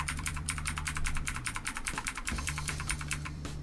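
A computer keyboard's Delete key tapped rapidly and repeatedly during boot to enter the BIOS setup. The clicking stops shortly before the end.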